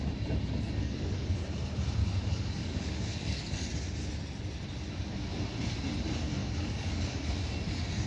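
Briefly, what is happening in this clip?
Freight cars of a long manifest train rolling past at speed: a steady, loud rumble of steel wheels on the rails with a clickety-clack.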